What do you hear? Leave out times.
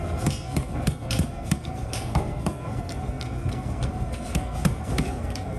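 Hammer blows on red-hot steel being forged into a hammer head. The strikes come in quick bursts of several, with short pauses between, over a steady machine hum.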